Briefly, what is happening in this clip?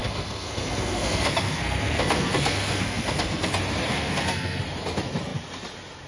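A JR Shikoku 2700 series diesel limited express passes at speed.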